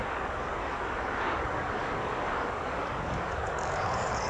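Steady jet noise from a four-engine Boeing 747 freighter climbing out after take-off. A high chirping comes in about three seconds in.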